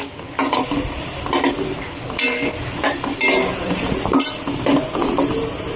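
A metal spoon stirring diced raw banana pieces frying in oil in an aluminium pot: irregular scrapes and knocks of spoon on pot over a faint, steady sizzle.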